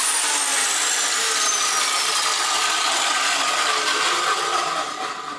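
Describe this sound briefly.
Handheld corded power saw cutting through plywood.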